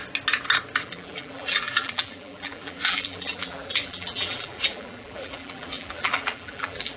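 Small metal clicks and scrapes of a hex key prying a spring clip out of a chrome headlight retaining ring, with one sharp click about three seconds in.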